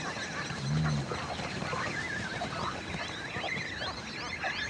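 A large flock of wetland birds calling, many overlapping chirps and squawks. A single deep, low sound rises and falls about a second in.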